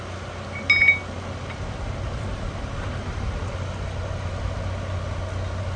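Steady low hum with a brief metallic ring about a second in and a few light clicks near the end, from a steel recovery shackle being handled with its pin and rubber washers.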